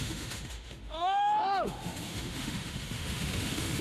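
Rattling rumble of a homemade scooter fitted with over a hundred cheap scooter wheels on two long axles, rolled up a wooden ramp. About a second in, a person lets out a short yell that rises and falls in pitch, the loudest sound here.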